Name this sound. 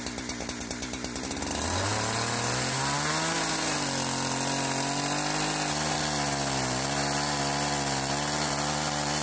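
chainsaw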